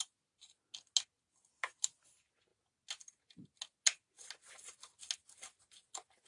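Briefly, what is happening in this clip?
Scattered light metal clicks and ticks of a small key working the muffler screws of a petrol brush cutter as they are being unscrewed.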